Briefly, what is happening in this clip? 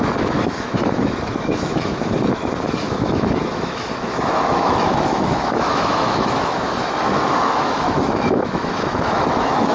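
Heavy truck's diesel engine running as the tractor unit slowly pulls a loaded lowboy trailer.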